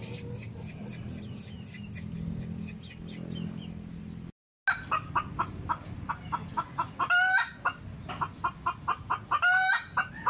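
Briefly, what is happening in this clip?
Native hen cackling.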